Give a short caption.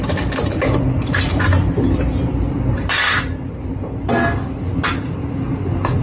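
Stainless-steel couscoussier steamer basket clanking and scraping against a ceramic plate as steamed vermicelli is turned out of it: a string of separate metallic knocks and short scrapes.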